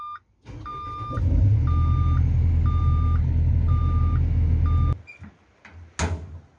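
Kobelco SK200-10 excavator's Hino J05E diesel engine turning over on the starter, a steady low rumble, with the cab's warning buzzer beeping about once a second over it. The engine sound cuts off abruptly about four and a half seconds in, and a single loud knock follows near the end.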